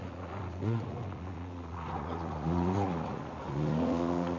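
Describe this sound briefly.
Opel Astra GSI rally car's engine revving hard past the camera in several separate passes, its pitch climbing and dropping with each gear change and lift of the throttle.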